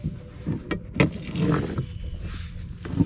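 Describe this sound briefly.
Knocks and thumps of a fish measuring board and a large speckled trout being handled on a plastic kayak deck: a string of separate sharp knocks.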